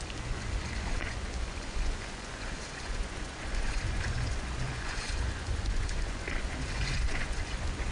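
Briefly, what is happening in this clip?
Shallow river water lapping and sloshing under a low, steady rumble, broken by a few sharp clicks and snaps of dry driftwood branches being handled.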